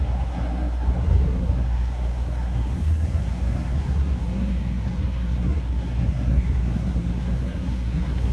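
Car engine running with a low, steady rumble as a car rolls slowly past close by, then revving up and back down twice near the end.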